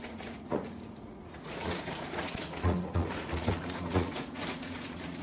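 Rustling and crinkling of packing material as it is pulled off a steel RC roll cage, with a few light knocks of the part and packaging on the workbench.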